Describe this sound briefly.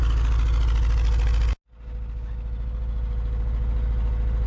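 1984 Łada 2105's 1.3-litre four-cylinder carburettor engine idling steadily after a cold start, heard from the tailpipe.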